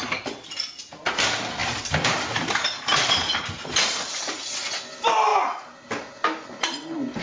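Repeated crashes, bangs and clatters as a man smashes up a room, knocking over and throwing a desk chair and other objects, with glass and bottles clinking. A man yells in between the crashes.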